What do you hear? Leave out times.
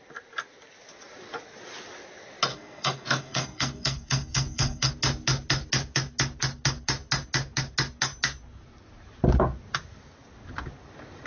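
Hammer tapping a drift to drive the gudgeon pin out of a 1977 Kawasaki KZ650 piston.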